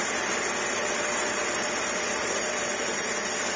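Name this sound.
band saw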